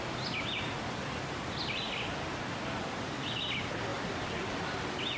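Short, high call notes repeated about every second and a half over a steady outdoor background hiss, with a single sharp click near the end.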